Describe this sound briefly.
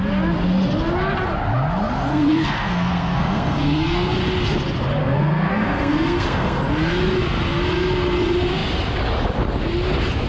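Nissan Skyline R32's engine revving hard on track, its pitch climbing and dropping back again and again through the corners, with tyres squealing and skidding.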